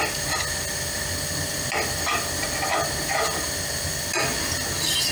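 Butter melting and foaming in a cast iron skillet: a faint steady sizzle with about eight sharp pops and light clicks at irregular intervals.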